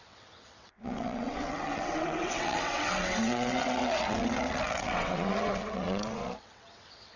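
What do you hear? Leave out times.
Birds chirping faintly with water sloshing in a tub.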